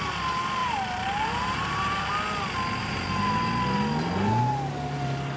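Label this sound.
car engine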